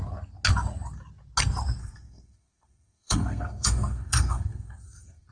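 Close-miked mouth sounds of a person chewing balut (steamed fertilized duck egg): a series of about six sharp wet smacks and clicks, with a quiet pause of under a second in the middle.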